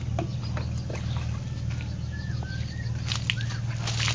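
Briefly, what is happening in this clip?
Water scooped from a plastic bucket with a plastic dipper.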